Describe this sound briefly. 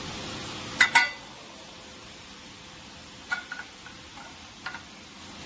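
Metal tin can being handled.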